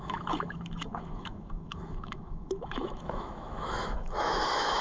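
Shallow water sloshing and small irregular splashes as hands release a musky at the shoreline. Near the end, a loud rush of noise lasting about a second that cuts off abruptly.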